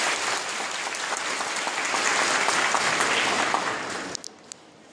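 Audience applauding, a dense spread of hand claps that dies away about four seconds in, leaving a few last single claps.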